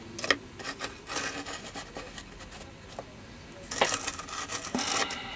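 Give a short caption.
Miniature soldiers on flocked bases being handled and turned round on a tabletop: rubbing and scraping as the bases slide, with scattered sharp clicks and knocks as they are picked up and set down.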